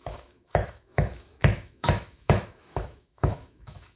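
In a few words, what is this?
potato masher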